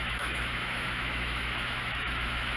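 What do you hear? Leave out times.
Room tone.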